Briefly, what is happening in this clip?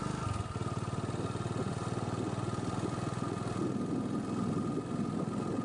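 Small motorcycle engine running as the bike rolls slowly along.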